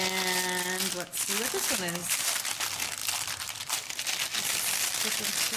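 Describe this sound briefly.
Plastic goodie bag and wax paper crinkling and rustling with many small crackles as a small notebook is handled and slid into the bag.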